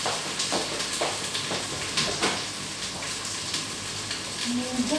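Onions and ginger-garlic paste sizzling steadily in hot oil in a pan, with scattered small crackles. Near the end someone starts humming a tune.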